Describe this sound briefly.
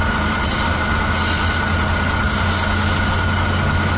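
Mercedes-Benz M272 V6 engine idling, heard from underneath near the belt drive.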